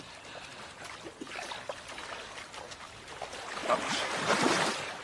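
Water sloshing and trickling as people move through a pool, building to heavy splashing about four seconds in as one of them surges up out of the water.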